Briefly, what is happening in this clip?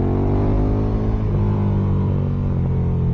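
KTM 1290 Super Duke R's V-twin engine under way, its pitch climbing as the throttle is opened and falling away as it is closed, several times over.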